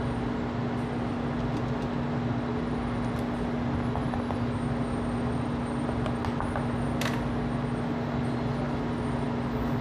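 A steady, loud drone of running machinery with a constant low hum. A few light clicks and a brief hiss come a little past the middle.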